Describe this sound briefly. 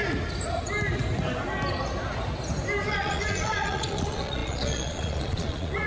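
Gym sounds of a basketball game: the ball dribbling on the hardwood floor, with players and people on the sidelines calling out in an echoing hall.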